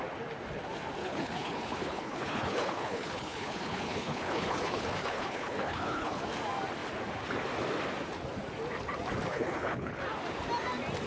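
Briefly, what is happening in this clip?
Small waves washing up and breaking along a sandy shore, with wind on the microphone and the background chatter of a crowded beach.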